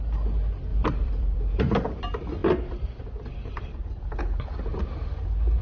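A handful of short clicks and knocks, about six, scattered over a steady low rumble.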